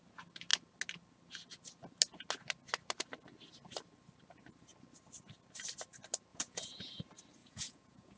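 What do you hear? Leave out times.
Light, scattered clicks and taps of trading cards and packaging being handled by gloved hands on a table.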